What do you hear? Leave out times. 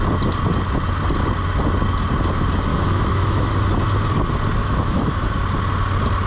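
BMW F850GS parallel-twin motorcycle running steadily at road speed, its engine hum mixed with wind rushing over the microphone.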